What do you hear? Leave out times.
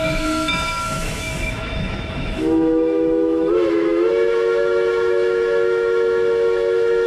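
Steam whistle of the century-old Polson No. 70 steam locomotive blowing: first a shorter, higher single note with steam hissing.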